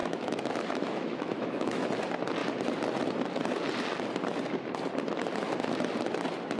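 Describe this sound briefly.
Fireworks and firecrackers going off in a dense, continuous barrage: unbroken crackling and popping of many charges at once, steady in loudness, with no single bang standing out.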